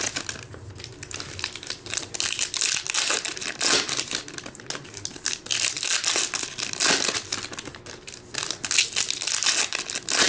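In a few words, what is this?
card pack wrapper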